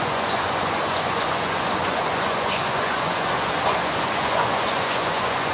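Soft, steady rain with scattered single drops ticking close by.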